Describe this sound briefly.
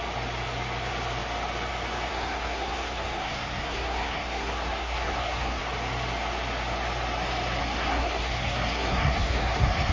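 CNC-converted X2D mini milling machine running steadily, its spindle motor driving an end mill through a wooden board while the axis servos move the table, with a low hum that comes and goes.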